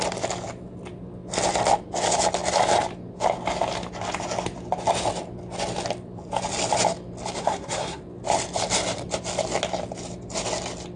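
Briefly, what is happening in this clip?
Mini Nilla wafer cookies rustling and clattering in a plastic tub as a hand scoops them out and lays them on the pudding, in irregular short bursts.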